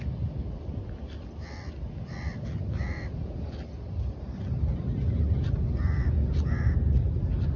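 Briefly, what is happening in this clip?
A bird calling.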